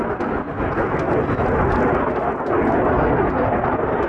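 Jet noise from a Saab Gripen C fighter's single Volvo RM12 turbofan engine in flight: a steady, deep rushing noise with no clear tone.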